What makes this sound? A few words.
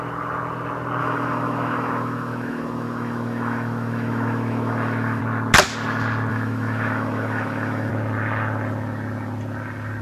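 air rifle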